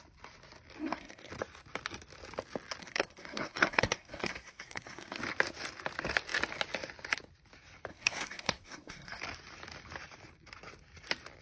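Glossy gift-wrapping paper crinkling and rustling irregularly under the hands as a wrapped present is turned over and handled.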